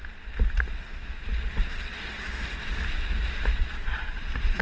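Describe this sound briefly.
Wind rumbling on the camera microphone of a mountain bike descending a dirt singletrack, with the bike rattling and knocking over bumps in the trail; a few sharp knocks stand out.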